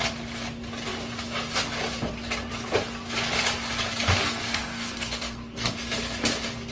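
Things being moved around inside an open freezer compartment: repeated knocks, clicks and rustling of packages and containers, over a steady low hum.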